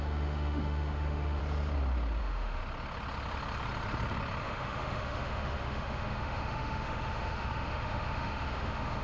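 Mini excavator's small diesel engine working under heavy load, its steady note sagging in pitch about two seconds in as it bogs down, then a rougher, noisier churn as the tracks claw for traction.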